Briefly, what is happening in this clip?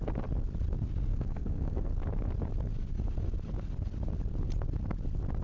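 Wind buffeting the microphone: a loud, steady low rumble with no clear pitch.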